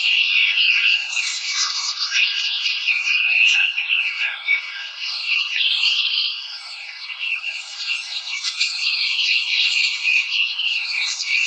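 Dense chorus of small songbirds chirping, with many quick downward-sweeping notes overlapping continuously over a faint steady hiss.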